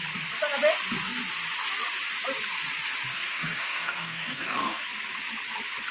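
Steady hiss of a waterfall and its stream pouring into the pool, with faint voices of bathers here and there.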